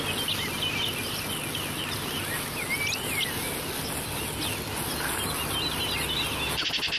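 Birds chirping and warbling in a busy chorus, with a quick run of about eight loud, rapid notes near the end, over a steady low hum.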